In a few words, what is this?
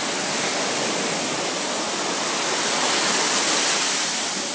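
ocean surf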